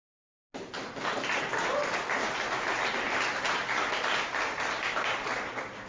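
Small audience applauding, many hands clapping at once; it starts suddenly about half a second in and dies away near the end.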